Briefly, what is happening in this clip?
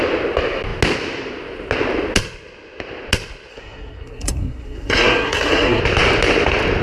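A rapid, irregular volley of shotgun shots from several guns, about fifteen in all, some close and loud and others fainter, each trailing a long echo.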